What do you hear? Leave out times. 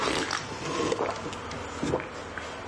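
A plastic drink bottle and glass handled with a few light knocks.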